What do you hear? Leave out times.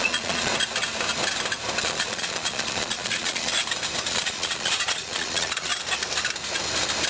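Caterpillar 320D2 hydraulic excavator: a low steady hum with a few knocks and clicks.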